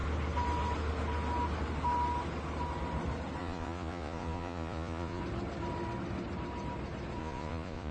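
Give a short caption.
Ingersoll Rand SD-110D single-drum road roller's diesel engine running steadily as the machine drives and turns.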